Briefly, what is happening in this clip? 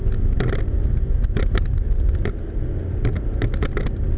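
Twin outboard motors running steadily under heavy load while towing a grounded boat off on a line, with wind buffeting the microphone.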